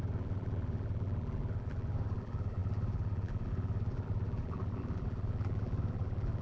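Small vehicle engine running at a steady speed while being driven, a constant low hum with no change in pitch.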